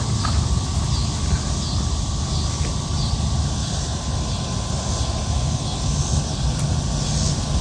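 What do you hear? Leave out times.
Steady outdoor ambience: an insect chorus with a faint steady whine, over a low rumble.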